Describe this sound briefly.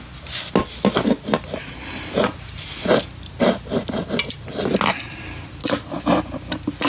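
Hard plastic clicking and knocking as a battery-powered toy train engine's plastic body shell is handled and fitted back onto its battery chassis, in a string of separate sharp clicks.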